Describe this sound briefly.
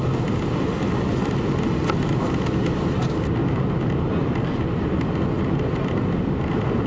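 High-speed passenger ferry under way: a loud, steady rumble of the engines mixed with the rush of the churning wake and wind.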